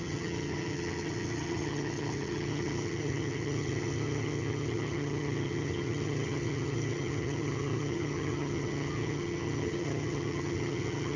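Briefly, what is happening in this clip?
Portable fire pump's engine running hard at high revs, forcing water out through the attack hoses.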